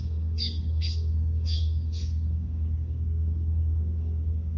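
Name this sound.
bird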